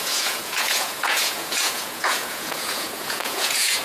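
Three-week-old miniature bull terrier puppies scuffling and play-fighting: small paws and claws scrabbling on the floor and blanket in short scrapes about every half second, with one sharp click near three and a half seconds in.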